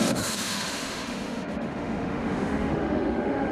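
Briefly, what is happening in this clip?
Barcelona Metro train pulling out of an underground station.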